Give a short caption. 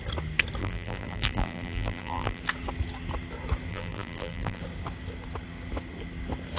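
Eating sounds: irregular wet smacks and clicks of open-mouthed chewing, with chopsticks tapping against a clay hot-pot and a bowl. A faint steady high tone runs underneath.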